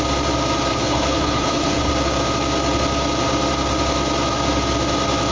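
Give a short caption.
Siemens Siwamat iQ washing machine running with an empty drum turning at a constant speed, a steady motor whine with a low hum underneath.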